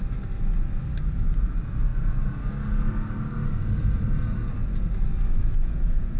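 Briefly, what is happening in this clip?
Nissan GT-R driving with heavy low road and engine rumble.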